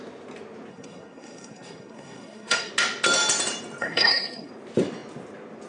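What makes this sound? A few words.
flywheel ring gear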